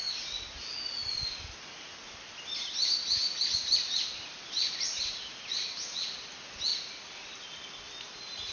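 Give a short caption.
White's thrush nestlings begging at the nest with rapid, high-pitched chirps as they are fed.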